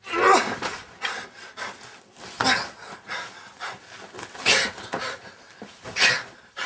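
A man's heavy panting and strained, gasping grunts while wrestling, with four loud bursts roughly two seconds apart and quieter breaths between.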